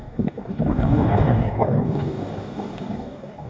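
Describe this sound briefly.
Underwater ambience from a diver's camera.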